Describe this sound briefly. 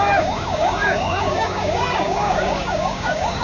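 Emergency vehicle siren sounding a fast, steady warble.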